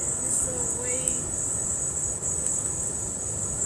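Steady high-pitched buzzing of an insect chorus in the surrounding woods, faint and continuous.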